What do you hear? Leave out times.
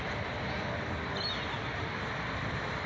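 Steady street traffic noise as a B-class articulated tram rolls slowly toward the stop line.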